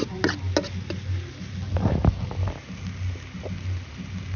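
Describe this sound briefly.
A metal spatula scraping and clanking against a metal wok as instant noodles and water spinach are stir-fried, over a steady sizzle.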